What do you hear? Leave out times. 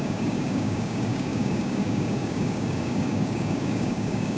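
Steady low rumble inside the cabin of an Airbus A340-300 on approach: its CFM56 engines and the airflow over the fuselage heard by the window seat, with a faint high whine above the rumble.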